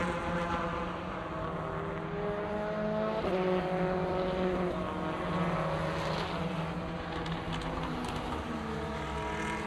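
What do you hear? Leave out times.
A train of WTCC touring cars (Citroën, Honda, Lada and Chevrolet), each with a 1.6-litre turbocharged four-cylinder engine, passes one after another through a corner. Several engine notes overlap, their pitch falling and rising as the drivers lift and accelerate.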